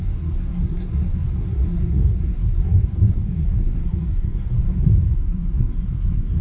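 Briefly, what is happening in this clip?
Wuppertal Schwebebahn Generation 15 suspended car running along its overhead steel rail, heard from aboard: a steady low rumble with a constant hum over it.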